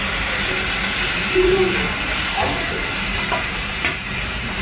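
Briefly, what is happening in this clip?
Food sizzling steadily on a hot teppan griddle.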